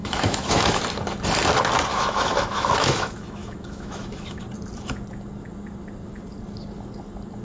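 Paper fast-food bag rustling and crinkling for about three seconds as it is handled and reached into, then quiet with a faint steady hum.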